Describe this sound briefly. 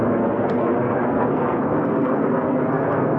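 A nine-jet formation of Aermacchi MB-339 PAN trainers passes overhead, their single-turbojet engines making a loud jet rush.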